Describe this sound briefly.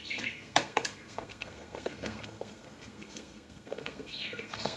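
Small birds chirping in the background, with a few sharp clicks and rustles from wires and a plastic connector being handled.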